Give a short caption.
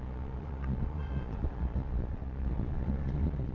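Wind buffeting the microphone high up on a ship's mast: a loud, uneven low rumble.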